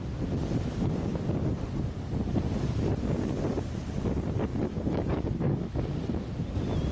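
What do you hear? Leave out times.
Strong wind buffeting the microphone: a loud, unbroken rumble that rises and falls with the gusts, over choppy sea water.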